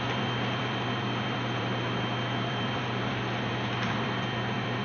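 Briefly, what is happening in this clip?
Steady low electrical hum under a constant hiss from equipment running in the room, with a thin steady high tone.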